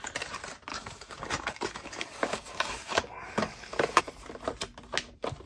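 Cardboard knife box being unpacked by hand: the box sleeve slides off and a paper insert rustles, with scattered light clicks and taps of the packaging.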